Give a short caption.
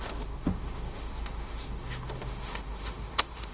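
Hard plastic clicks and light rattles as a BMW F11 centre console trim panel around the gear selector is handled and its cables are seated.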